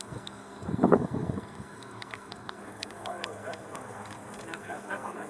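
A short, unclear shout from a person about a second in, over a faint outdoor background with scattered light clicks.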